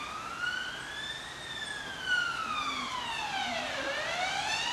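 An emergency vehicle's siren wailing. Its pitch rises, sinks slowly to a low point about four seconds in, then climbs again.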